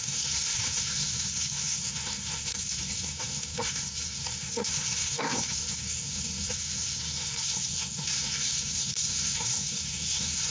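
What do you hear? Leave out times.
Food frying in a non-stick frying pan: a steady, faint sizzle, with occasional sharp knocks and scrapes of a spatula against the pan.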